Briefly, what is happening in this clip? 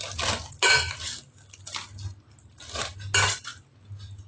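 A metal spoon clinking and scraping against a stainless steel bowl as food is scooped out, in a run of separate clinks, with a small plastic bag rustling in between.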